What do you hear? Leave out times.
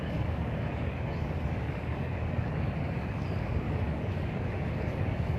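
Steady outdoor background noise, mostly a low rumble, with a few faint, short high chirps from birds scattered through it.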